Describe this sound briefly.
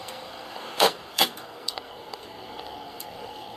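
Wooden cabinet panel in a caravan being opened by its handle: a quick run of rattling clicks and knocks.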